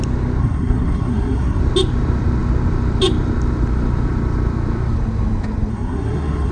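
Yamaha FZS V3's single-cylinder engine running steadily while riding, with two short sharp ticks about one and a half and three seconds in.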